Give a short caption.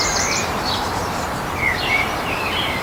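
Several small songbirds chirping, with quick trills of repeated notes now and then, over a steady background hiss.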